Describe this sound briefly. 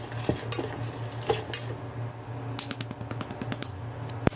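A spoon clinking and tapping against a stainless steel pot, with quick clusters of small clicks as seasoning and spice powder are shaken in; a steady low hum runs underneath.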